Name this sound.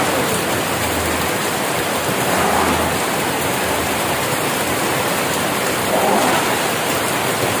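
frying oil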